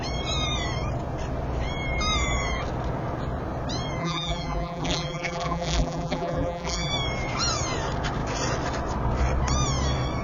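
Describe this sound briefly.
Young kittens mewing.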